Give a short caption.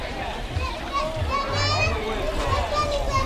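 A group of children playing and chattering, many voices overlapping.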